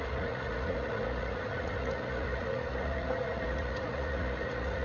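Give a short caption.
Heavy tow truck's engine running steadily.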